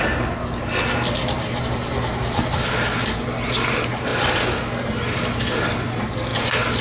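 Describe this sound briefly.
Fillet knife cutting a whole, scaled mangrove snapper along its backbone on a plastic cutting board: irregular small scrapes, crunches and taps of the blade.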